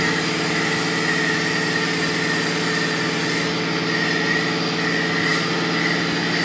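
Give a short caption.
A steady motor hum at an even pitch, with a hiss over it.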